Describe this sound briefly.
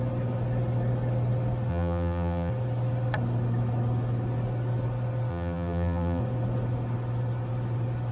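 Cessna 182's six-cylinder piston engine and propeller droning steadily in flight, a constant low hum with no change in pitch.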